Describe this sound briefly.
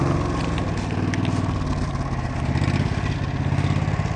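Coot ATV's engine running as the vehicle crawls over leaf litter and brush, its pitch shifting a little with the load, with clattering and scraping from the body and undergrowth.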